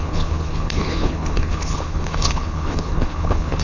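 Close-miked chewing of soft cream cake, with wet mouth and lip clicks scattered through, over a steady low hum.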